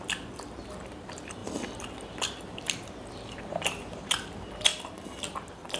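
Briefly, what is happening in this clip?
Close-up chewing of fried fish eaten by hand.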